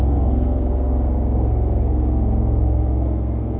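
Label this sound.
music drone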